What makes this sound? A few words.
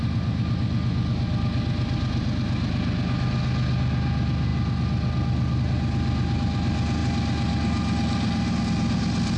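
diesel locomotive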